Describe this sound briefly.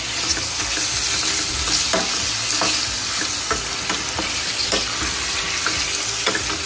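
Garlic and raw shrimp sizzling in butter in a stainless steel frying pan.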